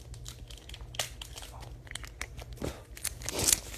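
Foil wrapper of a Pokémon Generations booster pack being torn open and crinkled, in scattered crackles that grow louder near the end.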